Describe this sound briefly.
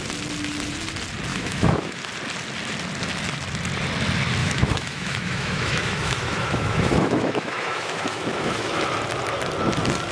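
Steady rush of a Boeing 777-200F freighter's GE90 jet engines landing on a wet runway, under rain and strong wind gusts buffeting the microphone.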